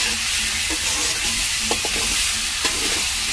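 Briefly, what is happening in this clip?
Chicken curry frying in a metal kadai, stirred with a metal spoon: a steady sizzling hiss with a few sharp clinks of spoon on pan.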